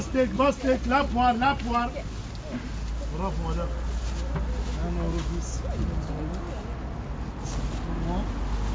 Père-Lachaise, Paris, France - Pere-Lachaise Market at Ménilmontant
Pere-Lachaise Market
Bd de Menilmontant, between rue des Panoyaux and rue des Cendriers.
Tuesday, Friday, 7 a.m. to 2.30 p.m.
Zoom H4n
8 August, 10:30